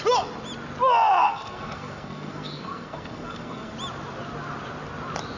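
Two kiai shouts from the jojutsu performers: a short cry rising in pitch, then a longer, louder one falling in pitch about a second in. Faint bird chirps follow, with a faint knock near the end.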